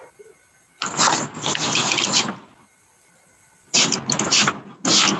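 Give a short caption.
Stray background noise picked up by a video-call participant's unmuted microphone.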